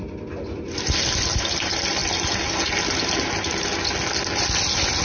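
Mutton keema vadas going into hot oil, which breaks into a loud, steady sizzle of deep-frying about a second in.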